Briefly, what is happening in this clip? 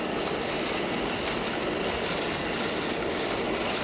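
Airbus A320 jet engines running at takeoff thrust, heard from the cabin over the wing during the takeoff roll: a loud, even rush with a steady high whine of several tones above it.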